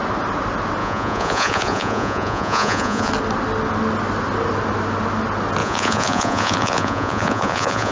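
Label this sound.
plastic packaging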